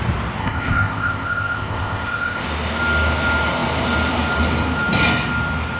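Steady low outdoor rumble of background noise, with a faint steady high-pitched whine from about a second in. A loud low buffeting hits the microphone near the end.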